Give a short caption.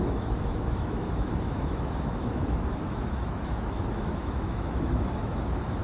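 A steady chorus of singing insects, a continuous high pulsing trill, over a low rumble.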